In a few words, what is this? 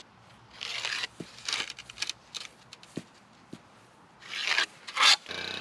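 cut-off saw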